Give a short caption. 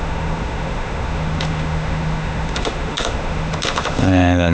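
Computer keyboard typing: irregular single keystrokes, spaced apart, as a word is typed, corrected and finished.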